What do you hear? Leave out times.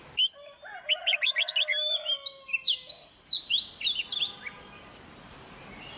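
Red-whiskered bulbul and oriental magpie-robin songs.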